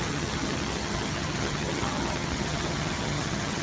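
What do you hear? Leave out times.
Waterfall cascading down stepped stone tiers into a pool: a steady, unbroken rush of falling water.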